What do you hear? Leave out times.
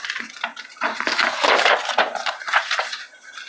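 Irregular rustling and crackling with scattered clicks, starting and stopping in short spells.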